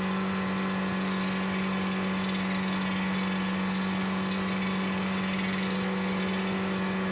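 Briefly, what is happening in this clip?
Engine of heavy paving machinery running steadily, a constant drone with a strong low hum that holds the same pitch throughout.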